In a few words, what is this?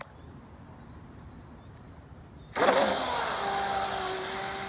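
RC boat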